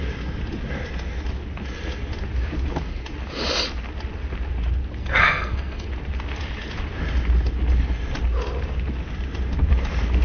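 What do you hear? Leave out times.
Movement along a dry dirt trail covered in leaves and pine needles: a steady low rumble on the microphone, with scattered, irregular crunches and clicks from the leaf litter.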